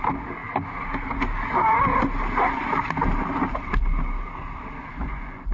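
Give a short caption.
Hull of an Old Town Pack Angler canoe scraping and bumping over the ground as it is dragged, picked up through the hull-mounted camera, with many sharp knocks.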